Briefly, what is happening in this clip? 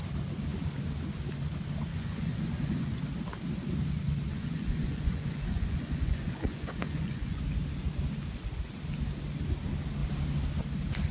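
A steady high-pitched insect chorus with a fine rapid pulse, over a low rumble.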